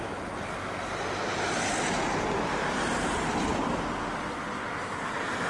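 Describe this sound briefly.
Road traffic.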